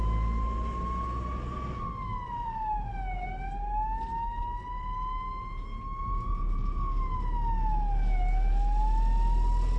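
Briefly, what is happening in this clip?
Ambulance siren on a wail.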